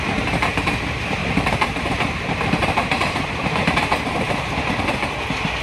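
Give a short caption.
Passenger train passing at speed behind a WAP-7 electric locomotive, its coaches rolling by in a steady rumble with wheels clattering over the rails.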